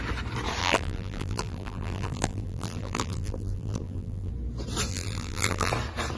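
Paper pages of a picture book being handled and turned: soft rustling with small taps and clicks, once near the start and again about four and a half seconds in, over a faint steady low hum.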